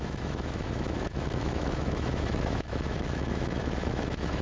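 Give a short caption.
Helicopter engine and rotor noise heard inside the cabin: a dense, steady drone with a low hum.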